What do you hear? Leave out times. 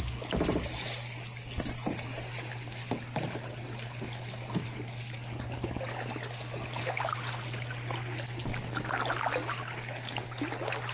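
Kayak paddling on a river.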